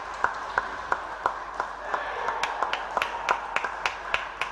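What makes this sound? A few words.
table tennis ball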